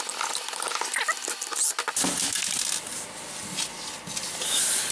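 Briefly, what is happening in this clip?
Rapid, irregular clicks and taps of screws and plastic drill-housing parts being handled on a wooden tabletop.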